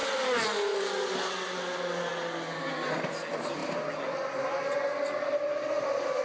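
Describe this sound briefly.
2012 Formula One car's 2.4-litre V8 passing at high revs.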